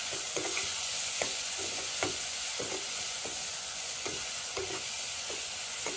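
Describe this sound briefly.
Onions, tomatoes and spices frying in oil in a kadai, a steady sizzle.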